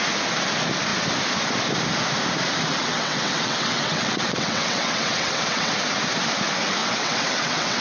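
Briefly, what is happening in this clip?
Steady rushing of high brown river water pouring over a weir and churning into white water below.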